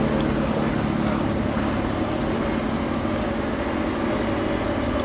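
A steady motor drone holding one pitch, over a background of outdoor noise.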